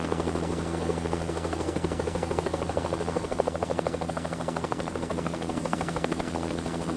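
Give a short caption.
A small helicopter coming in to land close by, its rotor blades beating in a fast, steady pulse over a constant engine tone.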